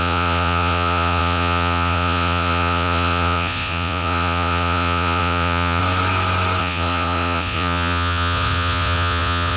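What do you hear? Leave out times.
Suzuki DF20A two-cylinder four-stroke outboard with a water-jet lower unit running steadily under load at a constant pitch while the inflatable boat planes, with the rush of wind and water.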